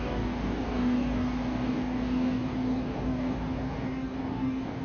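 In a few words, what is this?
road traffic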